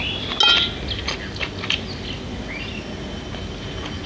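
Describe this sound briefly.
Close-up eating sounds of rice and fried fish eaten by hand: wet mouth clicks, chewing and small crunches.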